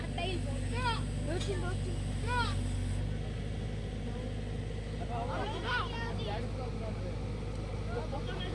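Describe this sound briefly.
Diesel engine of a backhoe loader running steadily at low speed, with people's voices calling and talking over it.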